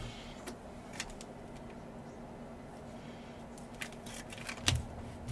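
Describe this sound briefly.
Trading cards handled with faint clicks and rustles.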